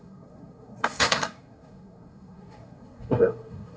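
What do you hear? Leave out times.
Two brief handling noises over a steady low room hum.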